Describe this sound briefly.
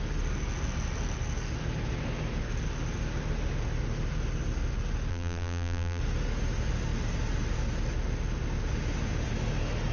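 Tecnam light aircraft's piston engine and propeller drone steadily inside the cockpit, with rushing airflow noise.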